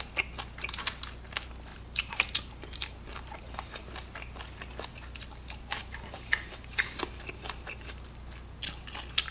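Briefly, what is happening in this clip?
A person eating.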